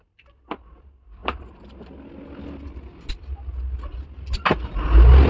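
Sharp clicks and taps from hands working a marker and a yellow wire on a board, over a rumbling rush that builds and is loudest about four and a half seconds in.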